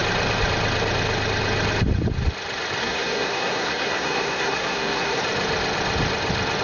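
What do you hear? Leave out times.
A machine running steadily with a loud, even rush of noise.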